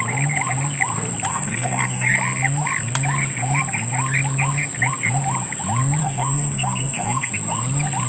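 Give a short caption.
White-breasted waterhen (ruak-ruak) calls.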